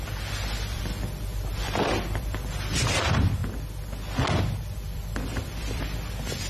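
A karateka's cotton gi snapping three times with sharp strikes and blocks of a kata, the middle snap the loudest, with a dull thud of a bare foot on the mat. A low steady hum underneath.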